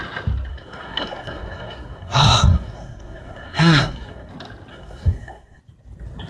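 A person breathes out heavily twice, about two and a half and four seconds in, the second breath with a little voice in it. There is a short click about five seconds in.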